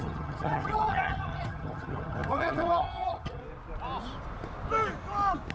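Football players shouting short calls across the pitch, one longer drawn-out shout in the middle, over a steady low rumble. One sharp knock comes near the end.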